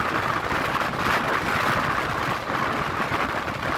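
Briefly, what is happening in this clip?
Shantiniketan Superfast Express passenger train running along the line: a loud, steady rush of running noise from the wheels on the rails, unbroken and without pause.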